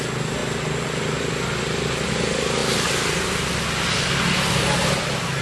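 A motor engine droning steadily, growing louder past the middle.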